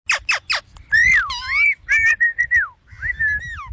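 Indian ringneck parakeet giving three quick sharp chirps, then a run of clear whistled calls that slide down and back up in pitch, with a few held level notes in between.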